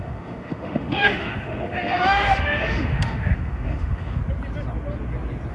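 Players and coaches shouting across an outdoor football pitch: a short call about half a second in and a longer shout around one and a half to two and a half seconds in, with a single sharp click just after. A steady low rumble runs underneath.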